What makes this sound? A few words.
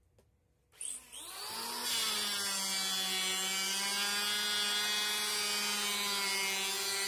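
electric planer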